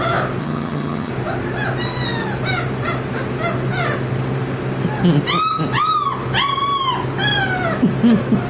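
Three-week-old Great Dane puppies whining and yelping at play, in high, arching cries. The loudest cries come a little past halfway, and a quick run of short, low grunts follows near the end.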